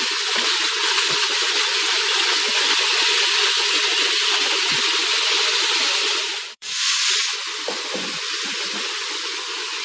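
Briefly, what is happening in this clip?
Chopped amaranth greens with onion and garlic sizzling in hot oil in an electric multi-cooker pot.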